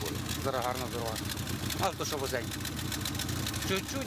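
Car engine idling steadily with a low, even rumble while a man talks over it.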